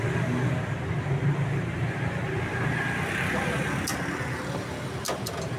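Steady rumble of road traffic in the background, with a few sharp clicks in the last two seconds.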